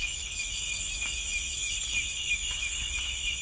Koh mak field night
Night walk on Koh Mak island in Thailand
field, ambient, crickets, kohmak, thailand, nature, evening, night